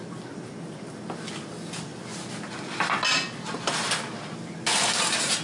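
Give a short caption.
Dishes and cookware clattering at the stove.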